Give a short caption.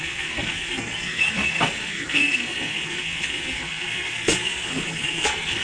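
Steady running noise of PCB assembly machinery.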